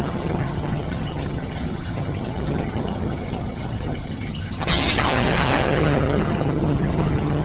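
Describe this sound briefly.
Rain pouring off roof tiles in a steady splashing stream.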